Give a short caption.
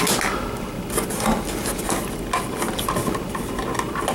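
Handling noise: scattered clicks, knocks and rustles of a cardboard box insert and a plastic RC buggy as hands work the buggy loose from its packaging.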